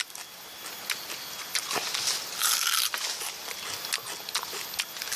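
Biting into and tearing the fibrous young stem of a sugar palm (aren): a string of short sharp cracks and crunches, with a longer crackle about two and a half seconds in.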